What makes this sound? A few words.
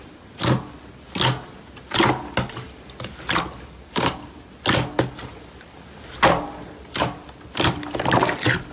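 slime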